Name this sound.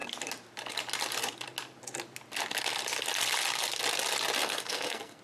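crinkling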